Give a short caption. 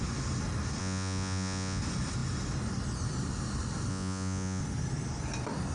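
Hot air rework station blowing a steady hiss of hot air onto a soldered metal shield plate to melt its solder so the plate can be lifted off.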